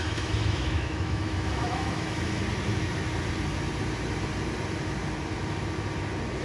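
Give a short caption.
Handling noise from fingers working braided fishing line through a hook: scattered soft clicks and rubs.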